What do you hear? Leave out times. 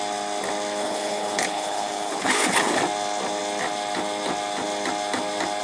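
Home-built FDM 3D printer running a print: its stepper motors whine in steady stacked tones as the head and bed move.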